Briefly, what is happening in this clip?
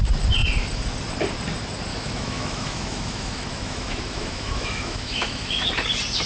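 Birds singing in repeated bursts of short chirps over a steady high insect drone.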